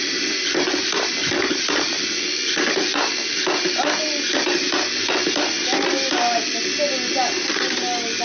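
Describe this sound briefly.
Hexbug BattleBots toy robots running: a steady whirring hiss of their small electric motors and spinning disc weapon.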